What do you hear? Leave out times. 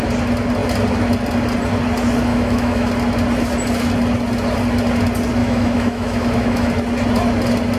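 Scania Alexander Dennis Enviro 300 single-decker bus running at full speed up a gradual hill, heard from inside at the front: a steady engine drone with a constant pitch over low rumble and road noise.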